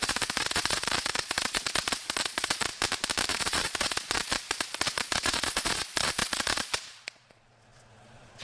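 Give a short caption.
Ground fountain firework spraying sparks: a steady hiss.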